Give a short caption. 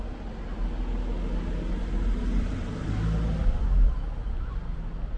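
A car driving past on a street.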